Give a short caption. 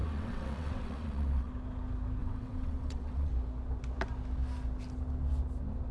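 City bus engine running with a steady low rumble and hum, heard from inside the passenger cabin, with a few scattered sharp clicks and rattles.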